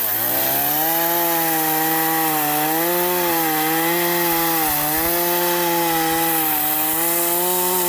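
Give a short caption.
Kawashima two-stroke chainsaw running at high revs while cutting through a log, its engine pitch sagging and recovering as the chain bites into the wood.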